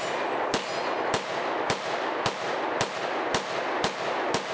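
Bersa TPR9c 9mm semi-automatic pistol firing nine rapid shots, about two a second, with Buffalo Bore 124-grain +P+ loads; each report echoes and overlaps the next, and the echo dies away after the last shot.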